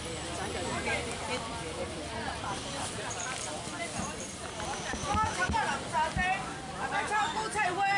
Vender greeting and butcher beating the pork. 攤販招呼與屠夫敲擊肉片